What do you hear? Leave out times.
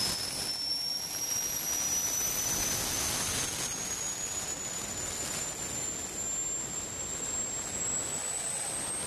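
Small 40,000 rpm gas turbine from an airplane's generator running hard, a loud high whine over a steady rushing roar.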